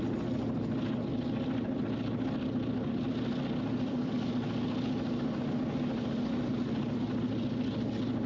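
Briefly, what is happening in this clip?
EMD 16-567B two-stroke Roots-blown V16 diesel of the GM27 locomotive running steadily under way, a loud, even engine drone with no change in pitch or level.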